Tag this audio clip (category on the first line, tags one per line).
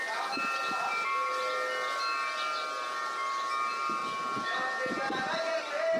Soundscapes > Urban
america
asuncion
birds
chime
field
guarani
neighborhood
paraguay
recording
south